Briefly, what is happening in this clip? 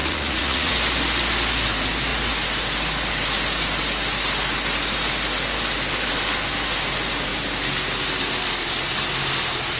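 Car driving along a flooded road, heard from inside the cabin: a steady rush of tyres through water over the low rumble of the engine.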